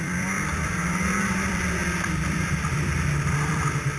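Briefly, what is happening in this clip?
Snowmobile engine running along the trail, its pitch rising and falling as it speeds up and eases off, over a steady hiss.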